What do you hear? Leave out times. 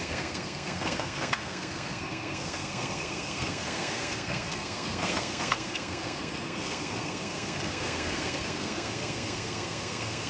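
Toilet-paper roll wrapping and bundling machine running, a steady mechanical clatter with a thin steady whine. Two short high squeals fall in pitch early on, and occasional clacks come from the moving mechanisms.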